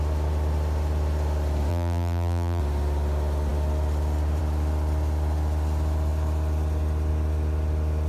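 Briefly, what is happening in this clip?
Ford 3610's three-cylinder diesel engine running steadily under load, powering a wheat thresher through its PTO, with the thresher's drum and pulleys turning.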